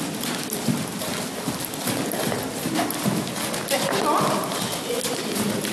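Hoofbeats of a ridden horse on the soft sand footing of an indoor arena, a muffled, rhythmic thudding. A voice is heard briefly about three and a half seconds in.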